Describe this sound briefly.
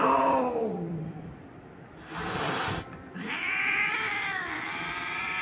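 Female Persian cat yowling while mounted during mating.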